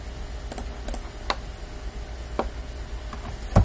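A handful of sharp, scattered computer mouse clicks, about six in all, the loudest one near the end, over a low steady hum.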